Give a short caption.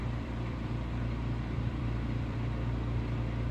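A steady low hum with a constant hiss behind it, unchanging throughout.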